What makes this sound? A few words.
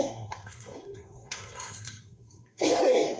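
cough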